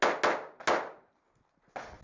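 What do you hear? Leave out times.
Pistol fired in four quick strings of three shots each.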